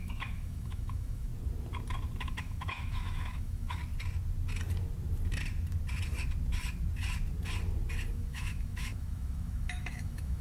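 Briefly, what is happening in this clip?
Small metal parts clicking and clinking as the cable-drive adapter is worked into the slot of a new hydraulic gear pump by hand, many light irregular clicks over a steady low hum.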